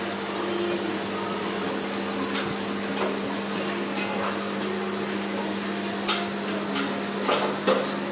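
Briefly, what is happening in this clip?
Steady electric hum of aquarium equipment over a constant hiss.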